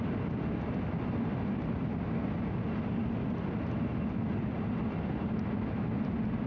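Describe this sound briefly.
N700 series Shinkansen running at speed, heard from inside the passenger cabin: a steady rushing rumble, louder and harsher while in a tunnel.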